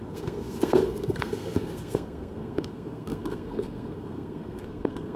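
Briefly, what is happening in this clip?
A cardboard box being handled and opened by hand: a few scattered clicks and taps.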